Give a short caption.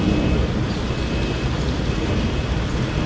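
Thunder rumbling over steady rain.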